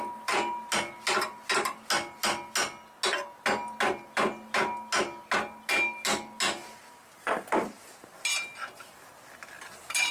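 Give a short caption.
Steady hammer blows on a screwdriver wedged against a brake pad, knocking the pad out of a Chevy Astro's front caliper bracket.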